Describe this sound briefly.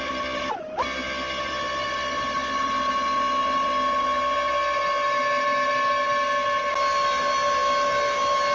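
Brushless electric ducted-fan thruster with contra-rotating rotors, whining steadily at high speed.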